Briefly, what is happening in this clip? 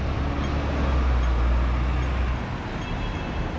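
Street traffic heard from aboard a Hong Kong double-decker tram: a double-decker bus passes close alongside.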